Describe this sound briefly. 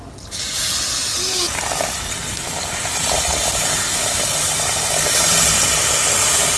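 Tamarind water poured in a steady stream from a steel bowl into a hot clay pot of oil-fried spice masala, sizzling as the liquid hits the hot oil.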